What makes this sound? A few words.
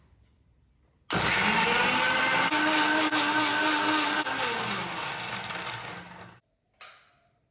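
mixer grinder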